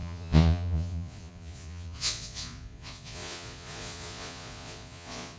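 A single sharp thump about half a second in, then quieter light knocks and a brief crinkle of a thin plastic bag as oranges are handled and set down.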